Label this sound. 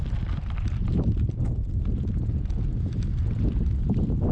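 wind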